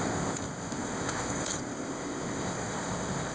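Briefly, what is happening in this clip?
Lock pick and tension wrench working the pin stack of a Chateau padlock during single-pin picking: faint, scattered small metallic clicks and ticks.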